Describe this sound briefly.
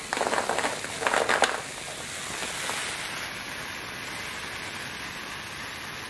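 Carbonated drink fizzing in a tall glass held close to the microphone.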